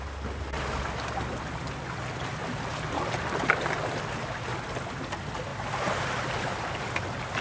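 Steady seaside wind and sea noise, with wind rushing over the microphone.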